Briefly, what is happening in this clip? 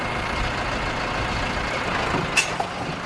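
Heavy equipment engine running steadily under load as the telescoping boom sections are pulled apart, with a handful of sharp metallic knocks.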